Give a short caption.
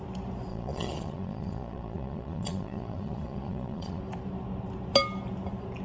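Restaurant room tone.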